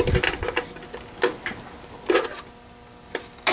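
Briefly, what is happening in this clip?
Hands handling parts inside an opened Osborne 1 computer: clicking and rattling of wiring, connectors and the metal and plastic chassis, in two busy spells with scattered clicks between.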